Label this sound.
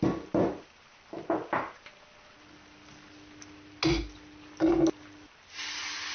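mallet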